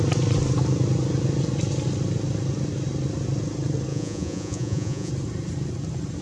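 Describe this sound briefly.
A motor vehicle's engine passing by.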